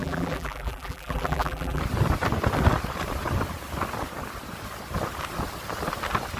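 Strong gusting wind buffeting the phone's microphone: a rumbling, rushing noise that rises and falls with each gust, with scattered sharp thumps.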